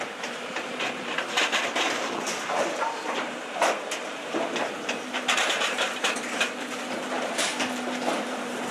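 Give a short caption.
Posch firewood processor and conveyor running with a steady machine hum, while split firewood clatters and knocks as it drops from the conveyor into the packing hopper and bin.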